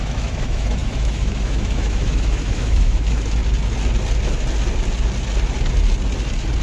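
Heavy rain falling on a car's roof and windscreen, heard from inside the moving car over the steady low rumble of the car driving on the road.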